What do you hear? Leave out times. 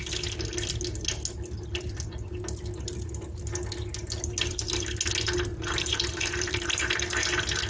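Diesel mixed with old gear oil trickling and dripping out of the Mity Kat dozer's rusty gearbox housing, a faint steady run of liquid with small drips throughout, over a steady low hum. The diesel poured in to flush thick old oil is coming out through the housing.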